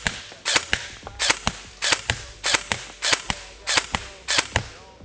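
EMG Sharps Bros Jack airsoft electric rifle firing single shots at a steady pace, about eight sharp shots roughly two-thirds of a second apart.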